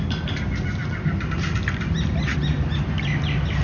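Birds chirping: a thin high whistled note, then a run of short, quick high chirps in the middle and second half, over a steady low hum.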